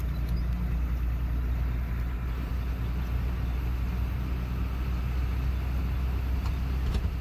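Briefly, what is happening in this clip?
A truck's engine running steadily under way with road noise, heard from inside the cab.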